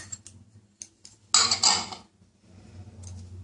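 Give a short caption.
Metal spoon scraping and tapping against a small glass bowl as turmeric powder is spooned out onto curd, making a quick run of light clinks.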